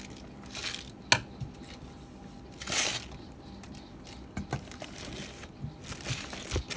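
Plastic courier mailer bag crinkling and rustling in short bursts as it is handled, with a sharp click about a second in.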